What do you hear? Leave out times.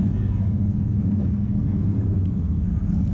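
Side-by-side UTV engine running steadily at low speed, a constant low hum, with faint voices in the background.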